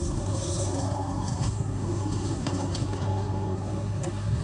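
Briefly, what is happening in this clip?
JCB 3DX backhoe loader's diesel engine running steadily under load while the rear backhoe arm digs soil.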